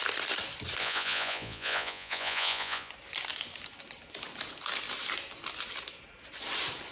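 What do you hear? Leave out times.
Paper cupcake liners rustling and crinkling as they are opened, folded and pressed onto a sheet of paper, with the rub of a glue stick. It is an irregular run of soft crackles and scrapes.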